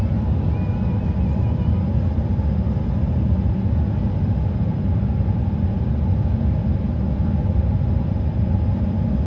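Steady cabin noise of an airliner in flight: an even, deep rumble that does not change.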